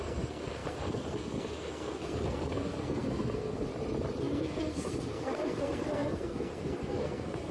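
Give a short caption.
Motorcycle riding along with its engine running steadily, mixed with a rushing, rumbling buffet of wind on the microphone.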